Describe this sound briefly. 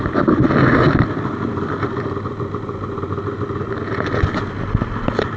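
Polaris snowmobile engine running steadily.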